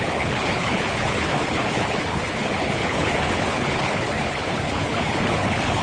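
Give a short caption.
Heavy rain falling steadily on a rooftop of concrete walls, pipes and metal beams.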